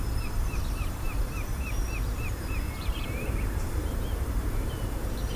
John Street, Brighton - Waiting for my lift
Sunday morning - waiting for my lift to Manchester